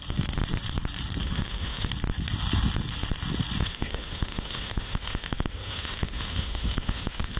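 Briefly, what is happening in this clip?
Shielded metal arc (stick) welding on a mild steel pipe joint: the coated electrode's arc burning with a steady hiss broken by many irregular sharp pops.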